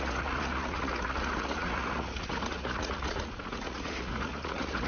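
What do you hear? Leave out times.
Mountain bike riding down a dirt trail: a steady rush of wind over the microphone with the rumble of tyres on dirt and rock, and scattered clicks and knocks from the bike rattling over bumps.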